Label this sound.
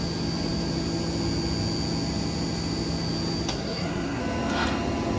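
room hum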